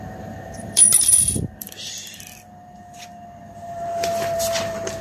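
A small metal part drops onto the wooden tabletop about a second in, hitting with one sharp click and a brief high metallic ring. Light clicks and rustling of small parts follow later.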